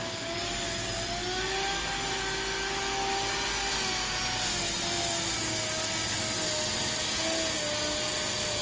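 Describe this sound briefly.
Worx electric lawn dethatcher running while being pushed across the lawn, its motor giving a steady whine as the tines rake through the thatch.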